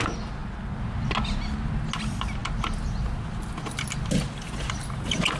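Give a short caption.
Scattered clicks and knocks of motorcycle plastic trim and its fasteners being worked loose by hand.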